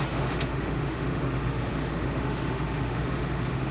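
Steady low machine hum, as of a motor or appliance running, with a few faint paper crinkles near the start as a fry carton is handled.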